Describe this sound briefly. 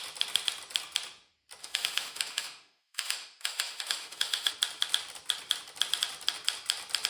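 Typing on a Groma Kolibri Luxus portable manual typewriter: rapid runs of sharp key and typebar clacks, broken by a few short pauses.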